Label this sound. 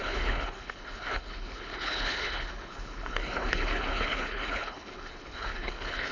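snowboard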